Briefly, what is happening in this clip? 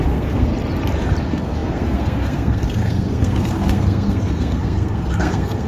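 Outdoor waterfront ambience: a steady rush of wind and choppy river water lapping, with faint distant voices.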